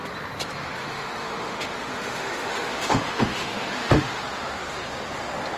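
Steady noise of road traffic on a wet street, with two or three short dull thumps about three to four seconds in.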